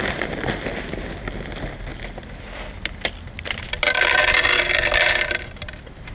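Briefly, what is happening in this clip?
Handfuls of dried corn kernels and seeds dropped onto a wooden plank, clattering and rattling in several bursts.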